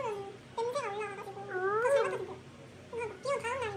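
A cat meowing repeatedly: a series of short, rising-and-falling meows, the longest and loudest about two seconds in.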